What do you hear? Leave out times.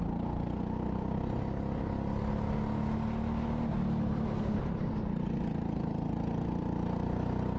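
Go-kart engine heard from the driver's seat, running hard the whole time, its pitch climbing and dropping as the kart speeds up and slows.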